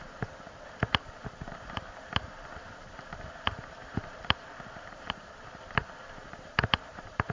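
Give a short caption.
Bicycle jolting over a bumpy dirt forest track: irregular sharp knocks and rattles from the bike and its mounted camera, over a steady noise of tyres rolling on leaves and dirt.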